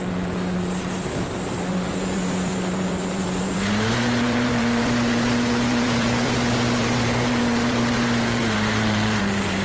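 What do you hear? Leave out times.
Onboard sound of a small electric RC model airplane's motor and propeller running steadily with wind rush over the airframe.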